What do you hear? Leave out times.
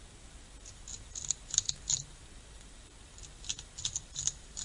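Eurasian beaver gnawing wood at the base of a tree trunk.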